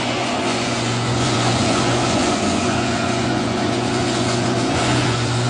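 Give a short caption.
LiftMaster garage door opener motor running steadily with an even hum as it drives the sectional garage door along its tracks, showing the newly programmed remote works.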